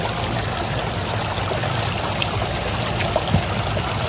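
Water splashing steadily as a dense crowd of koi thrashes at the surface, jostling for food, with a few faint ticks.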